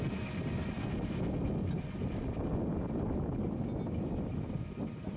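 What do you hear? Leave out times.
Heavy vehicle engine idling steadily.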